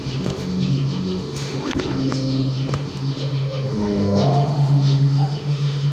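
Distant propeller aerobatic aircraft droning steadily overhead, the engine note climbing in pitch about three and a half seconds in as a smoke-trailing plane dives and pulls through. A couple of sharp clicks come about one and a half seconds in.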